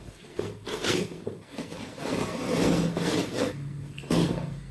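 Utility knife slitting the packing tape on a cardboard box: a run of scraping, rasping cuts with the cardboard scuffing and flexing, and a sharper stroke about four seconds in.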